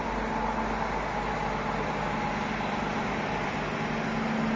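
Heavy construction machinery engine running steadily: a low, even hum with a steady drone over a wash of noise, swelling slightly near the end.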